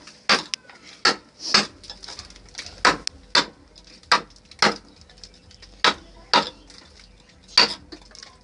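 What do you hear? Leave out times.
Hammer blows driving a wood-carving chisel into a block of wood.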